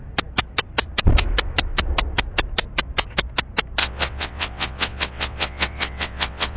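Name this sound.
fireworks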